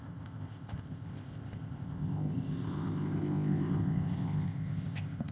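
A motor vehicle's engine passing by: a low hum that swells about one and a half seconds in and fades away near the end, with a few faint clicks.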